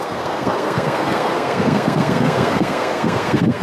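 Wind buffeting the microphone over shallow seawater, with low irregular rumbling and some water sloshing as someone wades through ankle-deep water.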